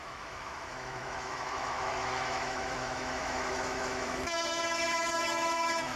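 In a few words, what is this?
diesel locomotive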